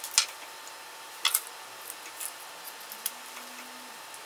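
A few faint, scattered clicks and taps from handling a small plastic hobby servo and laser-cut wooden parts while fitting them together.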